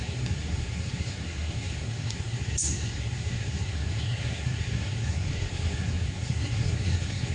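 Steady low outdoor background rumble, with one sharp, short click about two and a half seconds in.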